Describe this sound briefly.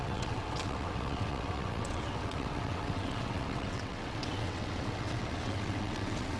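Sterling Acterra line truck's diesel engine idling steadily.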